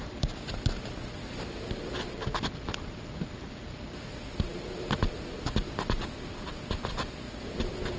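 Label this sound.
camera handling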